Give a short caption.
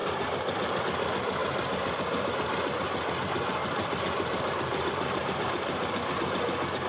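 Two-wheel power tiller's single-cylinder diesel engine running steadily at a fast, even beat while the machine drives through undergrowth.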